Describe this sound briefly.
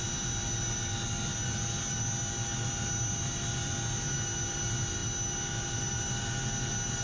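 CH-47 Chinook's twin turbine engines and tandem rotors running steadily, heard from inside the cargo cabin with the rear ramp open: a steady whine at several pitches over a heavy low rotor drone.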